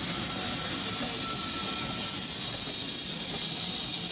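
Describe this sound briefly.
Steam locomotive hissing steadily as steam escapes, a loud even rush with no exhaust beats.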